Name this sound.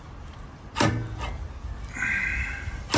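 driveshaft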